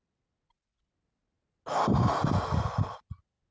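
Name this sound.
sigh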